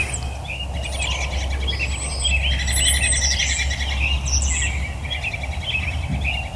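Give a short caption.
Many small birds chirping and twittering continuously, over a steady low rumble of outdoor background noise.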